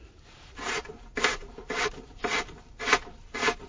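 Chef's knife chopping apple pieces into small chunks on a plastic cutting board: about six cuts in a steady rhythm roughly half a second apart, starting about a second in.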